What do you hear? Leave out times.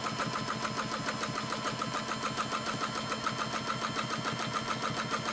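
Bernina 117-K electric sewing machine stitching: motor hum under a rapid, even clatter of needle strokes.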